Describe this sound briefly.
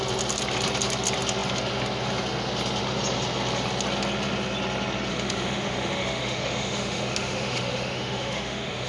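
Compact track loader (skid steer) engine running steadily at a constant speed.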